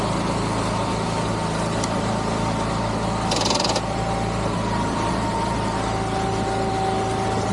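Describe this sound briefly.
Engine of a Wilcraft amphibious vehicle running steadily with a strong low hum, heard from on board as the craft drives into the water and through thin ice.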